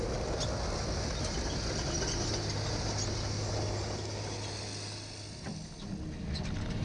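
Tracked feller buncher's diesel engine running with a steady low drone. It dips briefly about five seconds in, then grows louder near the end as the machine works its buncher head.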